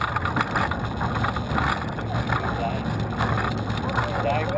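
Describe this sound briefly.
Roller coaster train running along its steel track, heard from a camera mounted on the car: a quieter start.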